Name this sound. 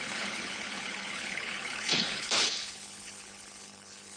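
door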